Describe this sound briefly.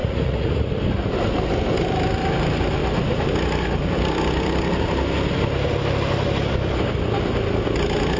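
Go-kart engine running hard on board the kart, its pitch repeatedly rising and falling as the throttle is opened and closed through the corners.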